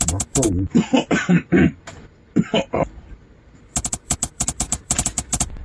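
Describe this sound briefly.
Close-up eating of a flaky pastry.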